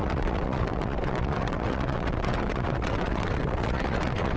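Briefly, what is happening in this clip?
Steady road and wind noise inside a moving car, with wind buffeting the microphone.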